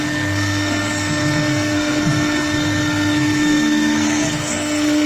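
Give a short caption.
TigerTec CNC router's spindle running at speed, a steady whine over the rasp of its bit cutting an aluminium composite panel.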